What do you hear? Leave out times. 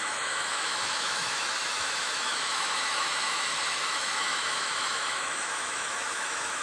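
Hand-held hair dryer running steadily on its fan, a constant rush of air with a faint steady whine, blowing on a canvas to dry wet acrylic paint.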